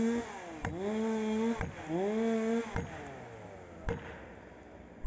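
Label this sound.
axe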